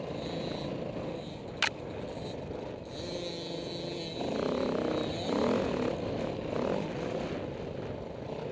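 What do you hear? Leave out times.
Dirt bike engine heard from on the bike, revving up and easing off as the throttle opens and closes around a motocross track.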